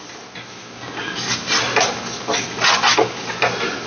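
Folded paper towel rubbed back and forth over a dry-erase painted panel, erasing marker writing. After a quiet first second comes a run of quick swishing strokes, seven or eight of them.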